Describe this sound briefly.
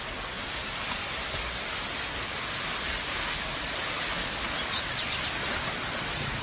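Muddy floodwater rushing steadily past, a constant dense hiss without breaks.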